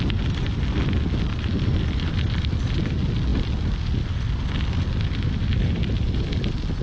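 Wind buffeting the microphone of a bike-mounted GoPro at riding speed, a steady heavy rumble, with bicycle tyres crackling over the trail surface.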